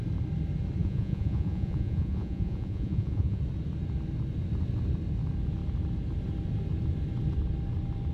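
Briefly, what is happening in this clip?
Boeing 777's GE90 turbofan engines at takeoff power, heard inside the cabin beside the engine: a loud, steady rumble with a constant whine through the takeoff roll and initial climb.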